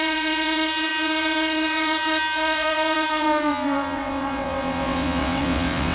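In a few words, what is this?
train horn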